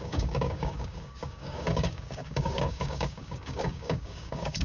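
Wire cutters snipping through the wiring harness of a car's climate control unit, with a series of irregular sharp clicks amid the rustle of wires and plastic being handled.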